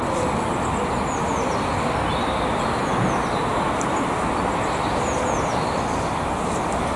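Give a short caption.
Outdoor ambience.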